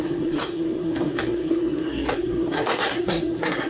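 Irregular sharp clicks and knocks of small objects being handled and set down, about eight in all, with a quick cluster about three seconds in, over a steady low hum.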